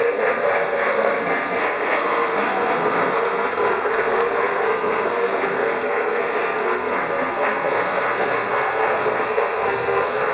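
Model train running on the layout: a steady mechanical running noise, with a low hum joining about seven and a half seconds in.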